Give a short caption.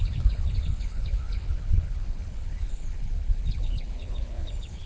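Open-air ambience: a fluctuating low rumble of wind on the microphone, with small birds chirping and trilling now and then.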